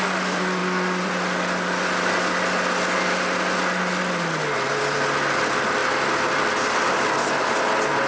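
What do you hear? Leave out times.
Car engine running steadily at highway cruising speed, heard from inside the cabin with road and wind noise over it.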